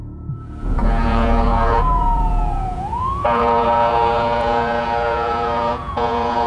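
Fire engine's siren wailing, its pitch sweeping slowly up and down. Three long horn blasts sound over it, the first about half a second in.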